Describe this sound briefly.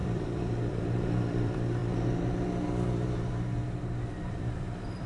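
Motorcycle engine running under way with road and wind noise.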